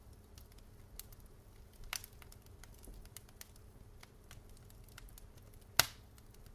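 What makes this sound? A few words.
clicks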